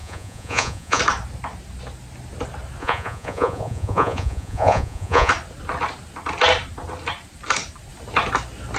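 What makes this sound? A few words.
metal parts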